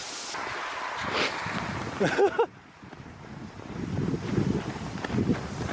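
Plastic sled sliding down a snowy slope: a steady rushing hiss of snow and wind for about three seconds, with a brief child's cry near the end of the run. It then drops away suddenly to a softer crunching in the snow.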